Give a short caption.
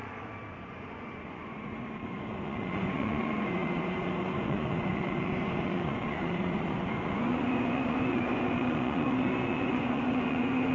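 Crane engine and hoist running steadily while lifting logs, a droning hum whose pitch steps up and down.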